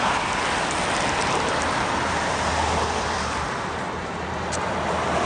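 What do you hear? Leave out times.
Steady road and tyre noise of a car driving at highway speed, heard from inside the cabin, with a low engine drone underneath.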